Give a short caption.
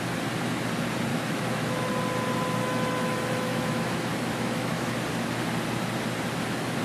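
Drill running and cutting the compression-release hole in a Harley-Davidson Twin Cam aluminium cylinder head through a fixture bushing: a steady, even whirring hiss.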